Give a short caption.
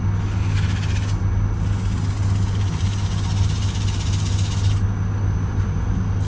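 Wood lathe motor running steadily with a low hum as the bowl spins, with a hiss that comes and goes as a rag is rubbed on the turning bowl to apply finish.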